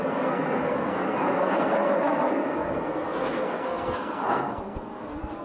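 Roller coaster train running along its track, a steady rumble that swells a couple of seconds in, with a few sharp clicks later on.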